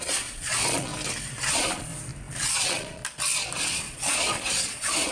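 A flat metal spatula scraping and stirring dry, grainy milk-halwa (mawa) mixture against a black iron karahi, with a rough scrape about twice a second. The milk has cooked down to the grainy stage.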